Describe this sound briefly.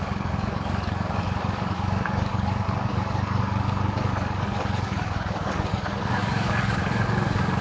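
Motorcycle engine running steadily while it is being ridden, with road and wind noise.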